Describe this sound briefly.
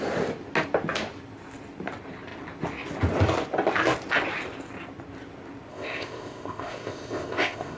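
Scattered clinks and knocks of kitchen utensils and dishes, with soft rustling, as dough is worked by hand on a floured board.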